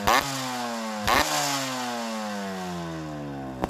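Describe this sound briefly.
Yamaha RX two-stroke single-cylinder motorcycle engine idling through an aftermarket chrome 'chamber' silencer.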